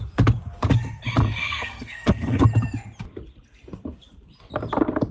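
Green tomatoes being dropped into a plastic barrel and handled in a metal bowl: a string of irregular knocks and dull thuds.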